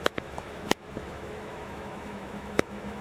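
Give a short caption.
Camera shutter-speed and ISO dial wheels being turned, about twenty sharp detent clicks at irregular intervals, some in quick pairs, each click one step of exposure change, over a steady low hum.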